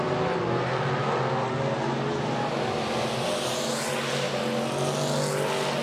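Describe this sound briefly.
Dirt-track race car engine running at speed around an oval, its note swelling and fading several times as the car laps past.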